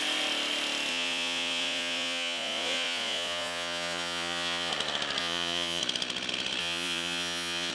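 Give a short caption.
Two-stroke Stihl chainsaw cutting a notch into a log.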